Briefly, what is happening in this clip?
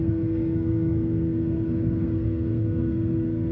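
Airliner jet engines running at high thrust during the climb just after takeoff, heard from inside the cabin: a loud, steady drone with a strong steady hum and several fainter tones above a low rumble.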